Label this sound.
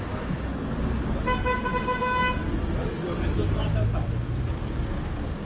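vehicle horn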